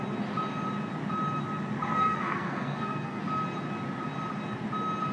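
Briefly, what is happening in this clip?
Backup alarm of a reversing tractor-trailer beeping steadily at one pitch over the low rumble of its diesel engine.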